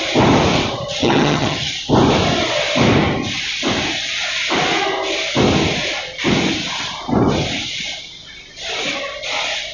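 Airless paint sprayer spraying primer through a long extension wand: a steady hiss from the spray tip, with the pump thumping about once a second. The spray fades and cuts off near the end.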